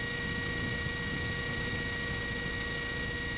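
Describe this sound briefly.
Align T-Rex 600 RC helicopter running at a steady head speed, heard from on board: a high, steady whine of motor and gears, with low rumbling swells now and then.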